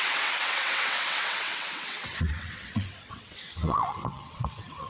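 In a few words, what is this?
applause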